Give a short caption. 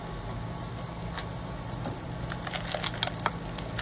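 Red curry paste frying in oil in a nonstick pan, sizzling and crackling steadily as a silicone spatula stirs and spreads it, over a steady low hum.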